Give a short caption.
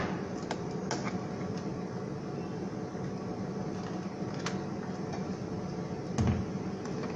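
Light clicks and knocks from handling a plastic water ionizer and its power cable as the cord is connected to the machine, over a steady room hum.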